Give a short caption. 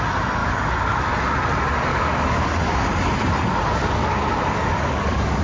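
City street traffic: cars driving past in slow swells of tyre and engine noise.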